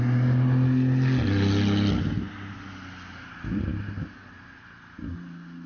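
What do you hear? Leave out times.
A sports car passing at speed on a race track.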